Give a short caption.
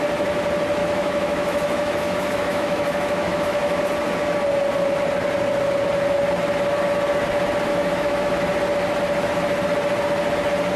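Electric blower fans keeping bounce-house inflatables inflated, running steadily.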